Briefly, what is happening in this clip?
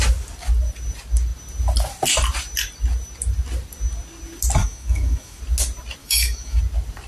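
Eating batagor, fried fish dumplings and tofu in peanut sauce: irregular crunching bites and chewing, with a handful of much louder crunches scattered through, and a fork clicking against the plate.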